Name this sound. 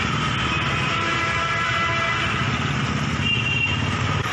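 traffic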